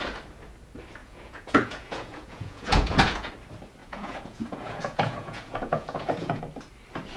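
A door latch clicks and the door bumps shut with a deep thump, followed by footsteps and small knocks and rustles of someone moving about and handling things.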